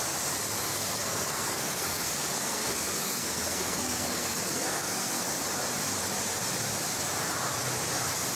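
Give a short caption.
Pressure-washer wand spraying a high-pressure water jet: a steady, unbroken hiss.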